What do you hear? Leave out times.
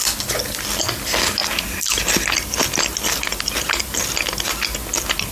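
Biting into and chewing a crisp fried pastry pie with a red fruit filling, close to the microphone.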